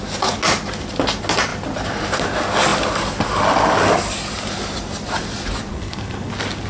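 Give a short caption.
A cardboard parcel being opened and unpacked: irregular rustling and crinkling of bubble wrap and foam packing sheets.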